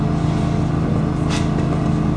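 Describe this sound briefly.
A steady low mechanical hum made of several held tones.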